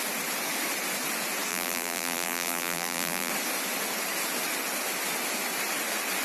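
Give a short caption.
Heavy rain pouring down in a dense, steady hiss, with water streaming off a roof edge.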